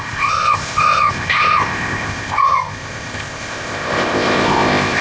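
Five short, arched bird calls in quick succession, then a wash of surf that swells in the second half.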